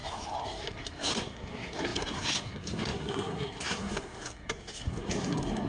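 Casters of a small rolling creeper seat running over rough, wet concrete, with shoes scuffing as the rider pushes it along, and a handful of sharp clicks, the loudest about a second in.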